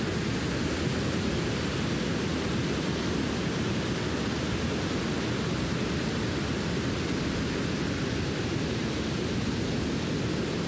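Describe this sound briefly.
Steady, even noise of surf breaking on the beach mixed with wind, with no distinct events.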